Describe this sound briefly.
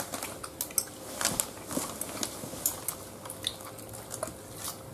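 A person chewing a mouthful of pukeko breast meat from a stew. The chewing is faint, with small mouth clicks scattered through it.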